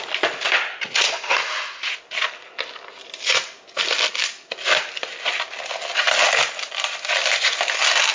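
Plastic food packaging crinkling in irregular bursts as it is handled, with a few light knocks among them.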